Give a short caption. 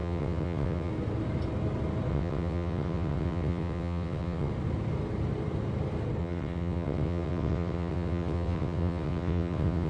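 Mercedes-Benz O405 GN2 articulated bus's engine and ZF drivetrain running steadily on the move, heard from inside the passenger cabin.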